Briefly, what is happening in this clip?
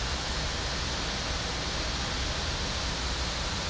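Steady rushing cabin noise on the flight deck of a Boeing 737 MAX 8 in the climb: air streaming around the cockpit and its ventilation, an even hiss with no pitch.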